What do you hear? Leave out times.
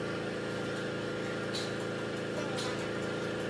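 A motor running steadily at an even pitch.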